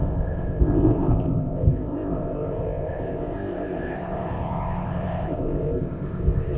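Porsche 718 Cayman GT4's naturally aspirated flat-six under full acceleration: a long, steadily rising pull from about two seconds in, then a quick upshift of the PDK gearbox near the end drops the pitch before it climbs again.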